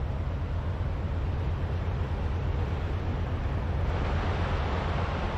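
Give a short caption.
Small ocean waves breaking and washing up the sand.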